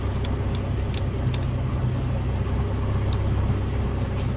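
Infiniti G35's 3.5-litre V6 idling steadily, a low hum heard from inside the cabin, with a few faint small clicks as the parts behind the steering column are handled.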